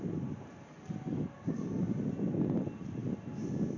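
Loud, low rumble on a handheld camera's microphone, rising and falling in gusts with a brief dip about a second in, as the camera is carried along.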